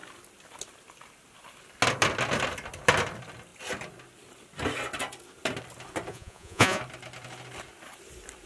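Rocks being set down on the metal lid of a large cooking pot: about six sharp knocks of stone on metal, starting about one and a half seconds in, weighting the lid down so the steam stays inside.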